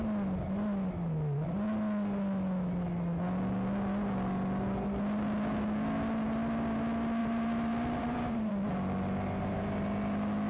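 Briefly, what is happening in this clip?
Coventry Climax FWA four-cylinder engine of an Elva MkIV racer heard on board at racing speed, loud and steady under load.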